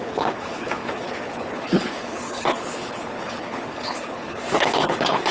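Rubber bands being stretched and hooked over the pegs of a plastic geoboard: a few separate clicks, then a quick flurry of clicks about four and a half seconds in.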